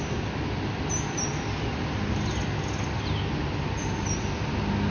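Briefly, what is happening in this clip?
Outdoor ambience: a steady low hum that swells a little now and then.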